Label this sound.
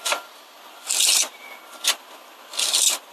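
pointing trowel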